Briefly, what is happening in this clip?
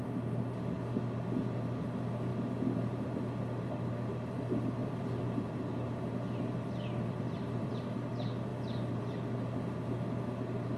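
Steady outdoor background noise with a constant low hum.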